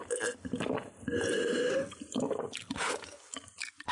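Close-miked gulping and swallowing of cola drunk from a glass: a run of short, wet gulps, with a longer breath-like sound about one and a half seconds in.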